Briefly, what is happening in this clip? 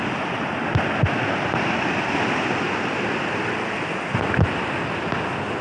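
A rocky river rushing steadily over stones and small cascades, with a few sharp knocks scattered through.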